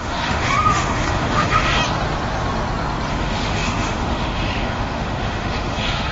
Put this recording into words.
Standing next to Elementary school, Students are playing games, Construction noise from afar.Sony PCM D50